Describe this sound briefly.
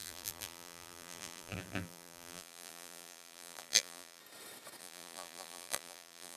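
A gloved hand with a rag wiping finish onto a wooden board, making quiet, uneven rubbing and scraping. A few sharp clicks and a light knock come now and then.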